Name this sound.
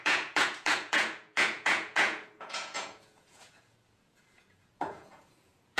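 hammer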